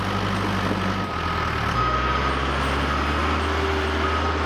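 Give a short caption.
Case 580K backhoe's diesel engine running, its speed shifting up and down several times as the machine manoeuvres.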